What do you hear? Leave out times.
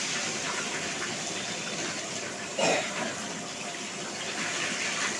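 Bhetki fish pieces deep-frying in a large iron kadai of hot oil.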